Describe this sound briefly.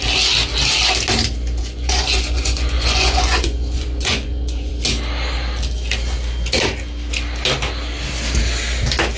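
Tiny homemade fingerboard clicking and clattering on a porcelain sink under fingertips, its small wheels and deck knocking against the ceramic, with short rolling scrapes in between.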